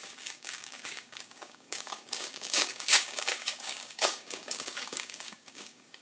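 Plastic wrapper of a 2013 Series 1 baseball card pack crinkling as it is opened by hand, in irregular crackles that die down near the end.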